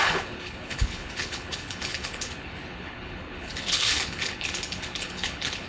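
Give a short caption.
Foil wrapper of a trading-card pack crinkling and tearing as it is opened by hand: a few short sharp crackles.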